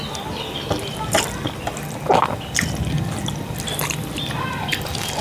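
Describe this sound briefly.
Close-miked eating sounds: a man chewing rice and fish curry, with many sharp wet mouth clicks and smacks, and fingers squishing and mixing rice on his plate.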